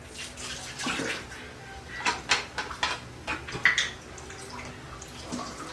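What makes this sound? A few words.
pouring water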